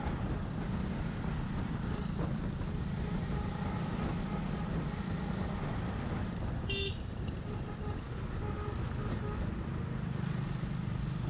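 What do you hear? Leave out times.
Motorcycle engine running steadily under way, with road noise throughout.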